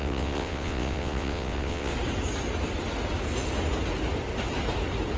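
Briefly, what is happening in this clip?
R142 subway car running at speed, heard from inside the car: a steady rumble of wheels on rail and running gear.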